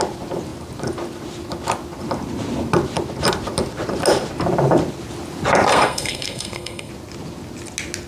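Small metal clicks and scrapes from a Rosengrens 32A81S disc detainer lock being fitted back together by hand. A sharp click comes about four seconds in and a longer rattle about six seconds in. A couple of clicks near the end come as the flat steel key goes in.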